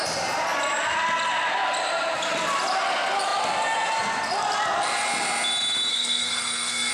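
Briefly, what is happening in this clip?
Basketball game sounds on an indoor court: the ball bouncing on the floor, sneakers squeaking, and players and spectators shouting.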